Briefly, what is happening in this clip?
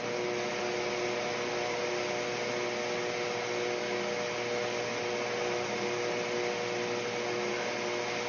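Steady background hum: several steady tones over a constant hiss.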